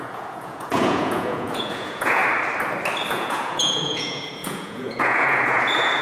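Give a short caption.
Table tennis rallies: the ball clicks sharply off the paddles and the table in quick exchanges, each hit ringing briefly.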